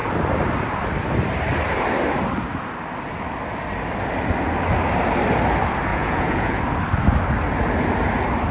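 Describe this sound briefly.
Strong wind buffeting the microphone in gusts, over the distant rumble of a jet airliner's engines as it slows and rolls out on the runway after landing.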